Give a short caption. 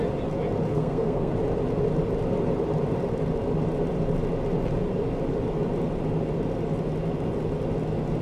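Steady road noise of a car cruising on an expressway: a loud, even drone of tyres on asphalt with a low engine hum.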